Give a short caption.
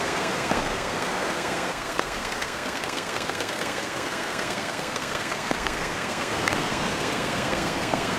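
Steady heavy rain falling on a tarp shelter, an even dense hiss of many drops.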